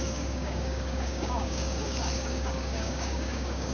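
Passenger ferry's engine running with a steady low drone and a thin steady hum above it, over an even wash of water and wind noise.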